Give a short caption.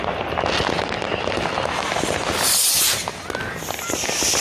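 A continuous barrage of fireworks and firecrackers: rapid, overlapping bangs and crackles from many charges at once.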